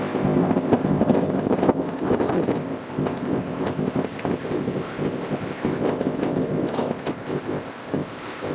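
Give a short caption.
Strong wind buffeting the camera microphone, with choppy sea beneath it.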